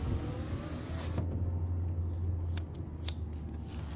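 Low, steady rumble of a car interior while riding, with a few sharp clicks in the second half.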